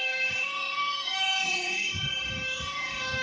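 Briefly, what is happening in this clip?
Diesel locomotive's multi-note air horn sounding one long, unbroken blast, a steady chord of several notes, as the train pulls out of the station.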